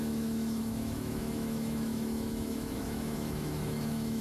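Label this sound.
engine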